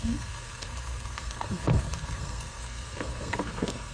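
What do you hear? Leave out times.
Stir-fried noodles sizzling in a hot frying pan, a steady hiss with scattered light clicks.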